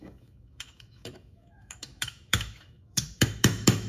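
Claw hammer striking a nail axle through a Pinewood Derby wheel into a 3D-printed plastic car body: a few light taps, then a quick run of sharp strikes, about five a second, from about three seconds in.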